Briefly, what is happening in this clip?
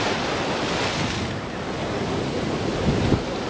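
Heavy ocean surf breaking close by, a continuous rush of churning white water and foam that swells and eases as each wave breaks.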